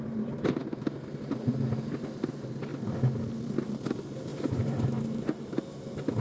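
Low, uneven rumble like wind on the microphone, under a faint steady hum, with scattered light knocks and clicks.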